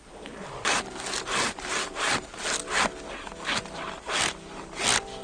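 Pine stick drawn again and again against a fixed knife blade, shaving off curls for a feather stick: a run of dry rasping scrapes, about two a second, starting about half a second in.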